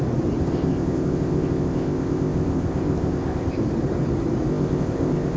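Steady drone of an airliner in flight heard from inside the passenger cabin: engine and airflow noise, low and even, with a faint steady hum.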